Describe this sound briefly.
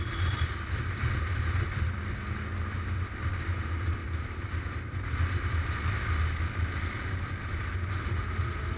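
Motorcycle engine running steadily at road speed, a deep continuous rumble under a constant hiss of wind noise on the bike-mounted camera.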